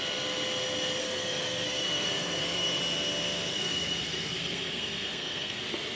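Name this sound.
table saw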